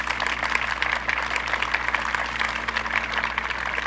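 Audience applauding: a dense, even patter of many hands clapping, over a steady low hum from the old recording.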